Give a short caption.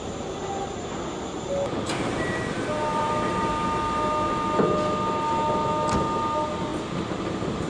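Kintetsu 80000 series "Hinotori" limited express train at a station platform, pulling out, with a steady rumble.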